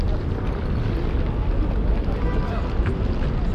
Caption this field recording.
"Sunday walk at railway station in Paris in the time of COVID19": Soundwalk, Sunday, October 18th 2020: Paris is scarlett zone for COVID-19 pandemic. Walking in the Gare de Lyon railway station before taking the train to Turin. Start at 1:12 p.m. end at 1:44 p.m. duration 32’12”, As binaural recording is suggested headphones listening. Path is associated with synchronized GPS track recorded in the (kmz, kml, gpx) files downloadable here: For same set of recordings go to: